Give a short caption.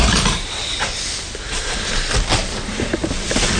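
A steel bicycle spoke being snipped with cutters.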